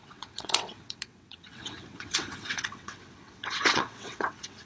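A page of a picture book being turned by hand: faint, scattered paper rustles and soft clicks, loudest just before four seconds in.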